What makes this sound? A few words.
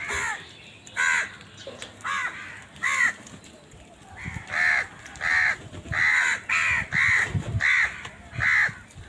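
crow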